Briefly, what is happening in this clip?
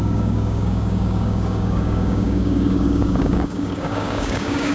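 Turbocharged LS V8 of a 1969 Camaro running at a steady pitch while cruising, heard from inside the car, a deep drone with road noise.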